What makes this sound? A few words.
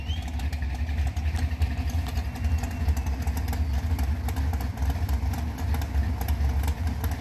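truck engine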